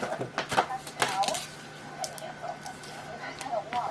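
Trading cards and a clear plastic card holder being handled, with a few sharp clicks and taps in the first second and a half. Faint voices run underneath.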